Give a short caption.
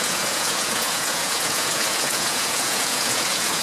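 Steady rain falling, an even hiss with occasional sharp ticks of single drops.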